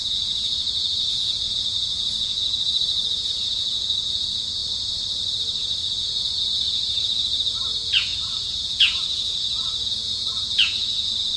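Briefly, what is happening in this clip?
Outdoor ambience of a steady high insect drone with bird calls over it.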